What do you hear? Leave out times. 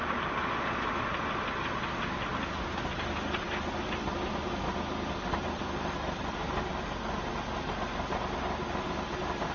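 Series II 3800 V6 running, heard from under the car beside the Getrag 282 transaxle, with a steady metallic rattle that the owner puts down to the transaxle, not in time with the engine, and to the muffler.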